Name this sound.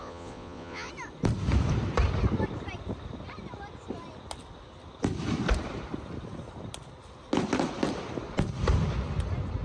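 fireworks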